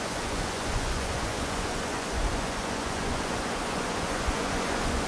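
Strong summer wind rushing through the leaves of willow trees, a steady dense rustle with a low gusty rumble that swells briefly now and then.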